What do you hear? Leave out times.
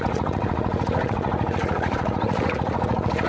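A small engine running steadily at a constant speed with a fast, even beat.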